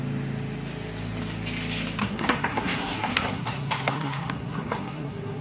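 A hardcover picture book being handled and held up open: faint paper rustles and light taps, a few scattered through the middle, over a steady low hum.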